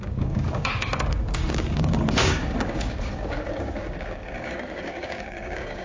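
Heavy mechanical rumbling with a quick run of clattering knocks and rattles from about one to three seconds in, loudest about two and a half seconds in, settling into a steady low rumble.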